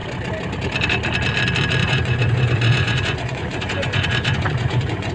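Small fishing boat's engine running steadily under way, a low even drone.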